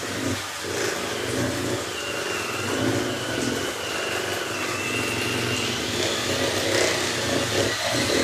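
Electric hand mixer running steadily, a motor hum with a thin whine, its beaters creaming butter and sugar in a metal bowl.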